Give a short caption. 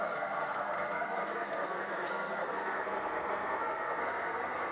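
Battery-powered Accucraft K27 garden-railway locomotive running fast with its freight train, its old Sierra sound system playing a steady steam-locomotive running sound, which the owner says is not quite set up right.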